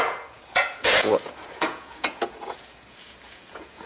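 Metal clanks and scrapes of a pry bar levering the coil spring off a Chevy S-10 door hinge: several sharp strikes, the loudest a burst about a second in, then smaller clinks over the next second and a half.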